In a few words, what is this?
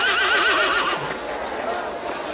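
horse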